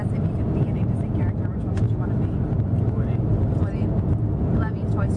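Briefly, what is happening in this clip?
Steady low drone of a car being driven, heard from inside the cabin.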